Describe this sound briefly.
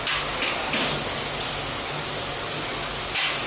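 Steady loud hiss with a low hum under it, broken by a few light knocks of steel shelving parts being handled.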